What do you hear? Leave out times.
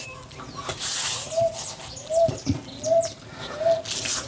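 Hands scooping and scraping dry, granular bokashi fertilizer mix off a plastic tarp and dropping it into a plastic bucket, in several gritty, rustling bursts.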